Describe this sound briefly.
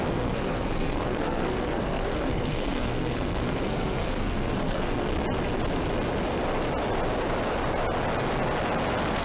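A model airplane's motor and propeller run at flight speed, heard from a camera on board, over a heavy rush of wind.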